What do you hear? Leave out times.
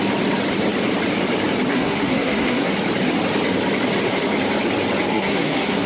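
Industrial tilting fryer for shallots and garlic running: a steady mechanical noise from its motor-driven stirrer and tilting pan.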